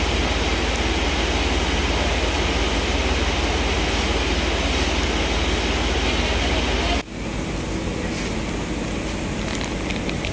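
Tea-processing machinery, a rotating drum and conveyor, running with a loud steady drone and deep hum. About seven seconds in it gives way suddenly to a different, slightly quieter machine noise with faint clicks.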